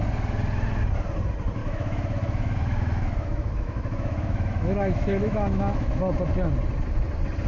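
Motorcycle engine running steadily with a low rumble. A voice comes in about four and a half seconds in.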